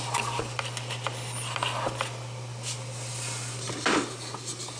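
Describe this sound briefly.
Plastic LEGO bricks clicking and knocking as the heart-shaped red brick cover is handled and pulled off the engine model by hand: scattered single clicks.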